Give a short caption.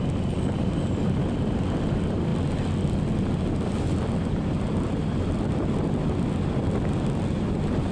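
Motorcycle riding steadily along a road: a continuous engine and road rumble with wind rushing over the microphone.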